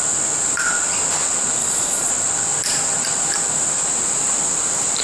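A few light metallic clicks as a hooked pick works the retainer cup out of a Perkins engine oil pump's relief valve, two sharp ones about a second and two and a half seconds in, the first with a short ring, then a couple of faint ticks. A steady high-pitched background whine runs underneath.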